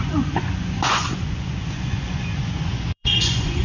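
Cricket bat striking a ball about a second in: a single sharp crack over a steady low background rumble. The sound drops out for a moment near the end.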